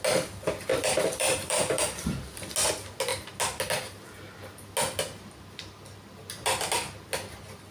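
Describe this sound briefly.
A metal teaspoon clinking and scraping inside a small metal cutter ring as it presses sticky almond mixture flat: irregular light clicks and taps.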